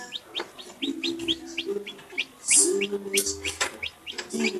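Newly hatched chicken chick peeping: a quick run of short, high, falling cheeps, several a second. It is quiet, over a faint low hum that comes and goes.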